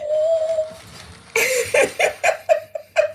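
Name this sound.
laughter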